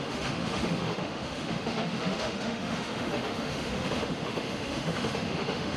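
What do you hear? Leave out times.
Long freight train of container wagons running past at speed, its wheels clattering over the rail joints in a steady stream of clicks.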